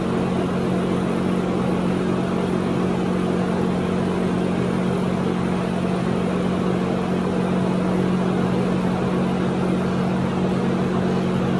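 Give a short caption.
Steady machine hum with a strong low tone, unchanging throughout, like a motor running continuously.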